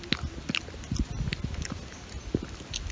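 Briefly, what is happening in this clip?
A person biting and chewing a ripe banana, with irregular soft wet mouth clicks and smacks.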